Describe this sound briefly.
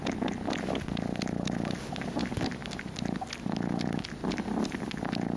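Kitten purring loudly.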